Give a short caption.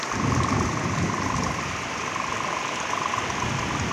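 Heavy rain pouring down, with gusts of wind rumbling on the microphone and a steady buzzing hum above the rain.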